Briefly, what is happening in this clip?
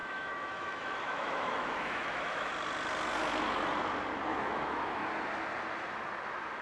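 Ambulance siren sounding faintly as the ambulance pulls away, half buried under road traffic noise.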